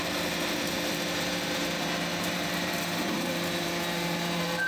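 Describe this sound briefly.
Hydraulic metal-chip briquetting press running through its pressing cycle: a steady, loud hydraulic power-unit hum with a mechanical whir.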